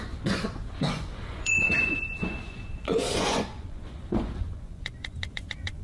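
A young man laughing hard in short, breathless, wheezing gasps that sound almost like coughing. About one and a half seconds in, a steady high beep sounds for just over a second, and a quick run of sharp clicks comes near the end.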